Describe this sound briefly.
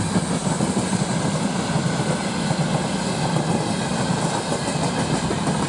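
Freight train wagons (tank cars, open gondolas and covered hoppers) rolling past close by: a loud, steady rumble of steel wheels on the rails.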